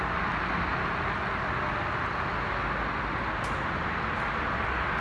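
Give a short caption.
Two ice resurfacing machines running as they resurface the rink: a steady, even mechanical drone with a few faint ticks.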